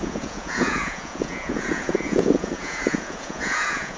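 Caged myna giving a series of short, harsh calls, about six spread across a few seconds, with soft knocks underneath.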